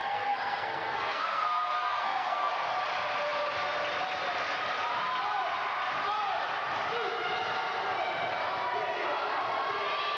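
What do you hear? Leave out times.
Basketball dribbled and bouncing on a hardwood gym floor, under a steady hubbub of indistinct spectator voices echoing in the hall.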